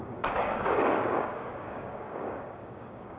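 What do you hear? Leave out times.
Aerial firework shells bursting.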